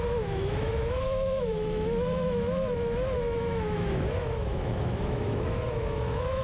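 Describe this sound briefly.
Brushless motors and 5-inch 3D props of an FPV freestyle quadcopter, heard from its onboard camera. They give a steady high whine whose pitch wavers and dips as the throttle changes, over a rush of wind on the microphone.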